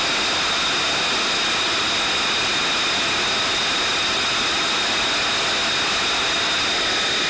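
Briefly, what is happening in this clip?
F-35B's F135 turbofan running at idle: a steady high jet whine with several held tones over a continuous rush of noise.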